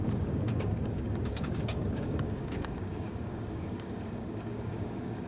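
Car driving on a dirt road, heard from inside: a steady low rumble of engine and tyres, with scattered clicks and rattles in the first half.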